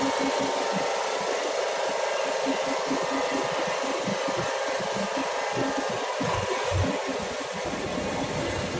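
Steady mechanical running noise from the vibration motors of a mud cleaner's shale shaker, easing slightly about seven and a half seconds in.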